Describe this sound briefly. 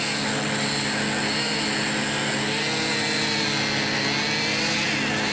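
Gas chainsaw running near full throttle as it cuts through a pine trunk, its pitch wavering as the chain bites into the wood.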